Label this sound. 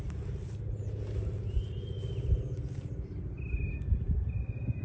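outdoor ambience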